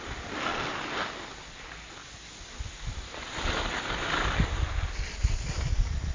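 Hiss of sliding on packed snow down a ski run, swelling twice with the turns, and wind buffeting the microphone from about two-thirds of the way in.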